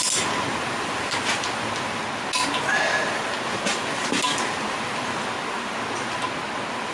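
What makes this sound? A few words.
timing chain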